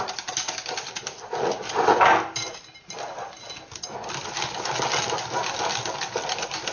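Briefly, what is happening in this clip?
Wire balloon whisk beating a thick flour-and-water batter in a glass bowl: a fast, steady clatter of the wires ticking against the glass.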